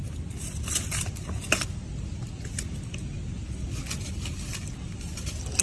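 A hand scraping and picking soil, twigs and rubble away from a half-buried glass bottle: scattered scrapes and rustles with short clicks, the sharpest a little over a second in.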